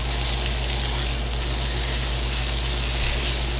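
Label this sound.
frying food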